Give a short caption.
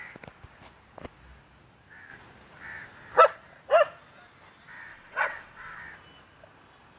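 Crows cawing.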